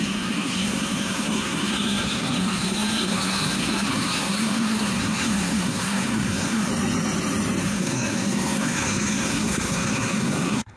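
Helicopter turbine engine running, with a steady low rumble and a thin whine that rises slowly in pitch as the engine spools up. The sound cuts off abruptly near the end.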